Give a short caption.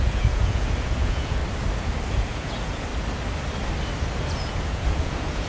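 Outdoor ambience: a steady hiss of breeze and rustling leaves.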